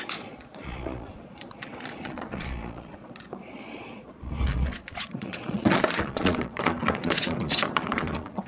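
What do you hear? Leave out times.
Scattered clicks, knocks and dull thumps of a rotary carpet-cleaning machine and its pad being handled and readied, its motor not yet running.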